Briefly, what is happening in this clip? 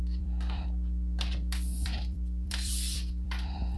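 Tarot cards being drawn from a deck and laid on a table: several brief sliding, swishing sounds. Under them runs a steady low electrical hum.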